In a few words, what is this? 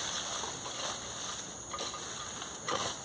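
hoe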